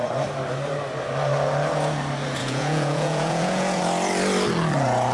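Renault 5 rally car's engine pulling hard uphill toward the listener, its pitch climbing steadily. About four and a half seconds in it passes close by with a sharp drop in pitch, then runs on at a steady lower note as it pulls away.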